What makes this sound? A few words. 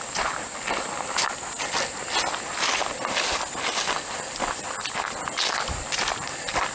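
footsteps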